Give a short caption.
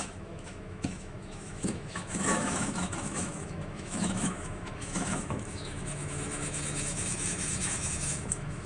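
Perforated steel skimmer scraping and sifting through the hot roasting salt in a kadhai, a gritty hiss of salt running through the mesh, with sharp clicks of peanuts and metal against the pan and a steel bowl now and then. This is the roasted peanuts being strained out of the salt they were roasted in.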